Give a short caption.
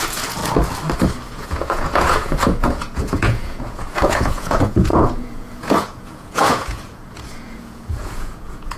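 Cardboard rustling and scraping as a Topps Chrome Black hobby box is opened and its foam insert handled.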